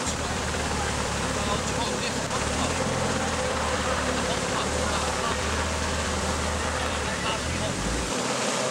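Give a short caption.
Search-and-rescue helicopter overhead, a steady drone, mixed with people's voices.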